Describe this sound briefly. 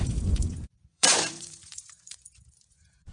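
Ruger GP100 .357 Magnum revolver shots fired at a bulletproof plastic window panel.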